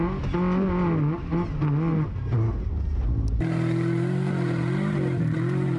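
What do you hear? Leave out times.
1999 Subaru Forester's flat-four engine revving up and easing off over and over as it is driven off-road under load, its pitch rising and falling continuously.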